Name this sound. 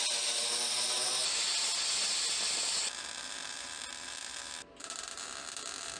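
welder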